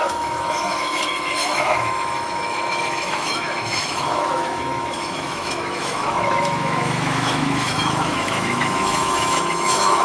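Electric meat slicer's rotary blade running with a steady motor hum while the carriage is pushed back and forth, slicing a block of tempe with a rasping swell about every two seconds.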